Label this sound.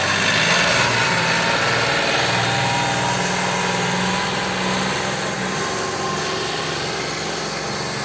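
tractor engine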